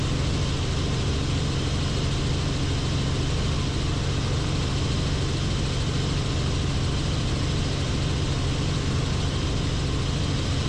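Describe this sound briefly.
Helicopter in flight: a steady, loud drone of engine and rotors, a strong low hum with a constant hiss above it and no change in pitch.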